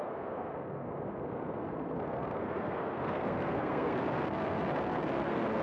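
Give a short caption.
Race car at speed on track.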